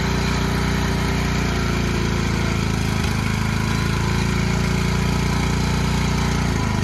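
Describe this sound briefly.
Riding lawn tractor's small engine running steadily as the tractor drives over rough ground.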